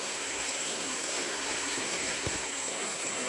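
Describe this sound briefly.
River water flowing steadily.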